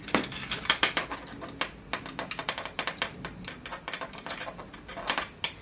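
Many small irregular clicks and crackles of plastic as pliers grip and wriggle a partly cut plastic wagon bolster to work it free.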